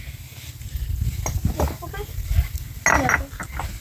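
Flat limestone slabs knocking and scraping against each other as they are lifted and set in place by hand, with a few light clinks and one loud stone-on-stone clack about three seconds in.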